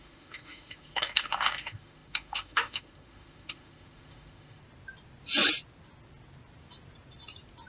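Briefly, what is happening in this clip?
Small silver-coloured craft embellishment pieces clinking and scraping together as they are tipped from a small plastic container into a palm and sifted by fingers, with scattered light clicks and rustles.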